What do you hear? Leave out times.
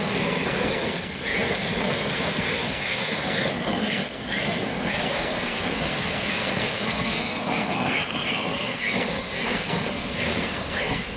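Xray 808e 1/8-scale electric buggy's brushless motor on a 5S LiPo, whining and rising and falling in pitch as the throttle is worked. Drivetrain noise and tyres scrabbling on loose dirt run under it.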